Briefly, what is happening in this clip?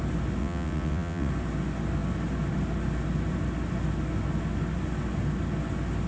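Steady low hum inside the passenger car of a Taiwan Railway EMU3000 electric multiple-unit train, even and unchanging throughout.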